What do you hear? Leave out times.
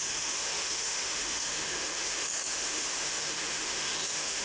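Batter-coated cauliflower florets deep-frying in hot oil in a kadai: a steady sizzling hiss.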